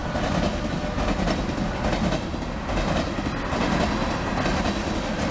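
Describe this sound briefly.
HO scale model train running past close by, with a steady running noise and wheels clicking in a regular rhythm over the rail joints.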